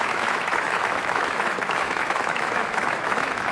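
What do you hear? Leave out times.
Concert audience applauding steadily.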